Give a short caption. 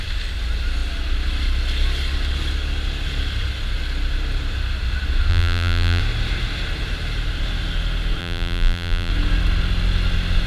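Honda Dio scooter's engine running in slow traffic, with a steady low rumble on the microphone.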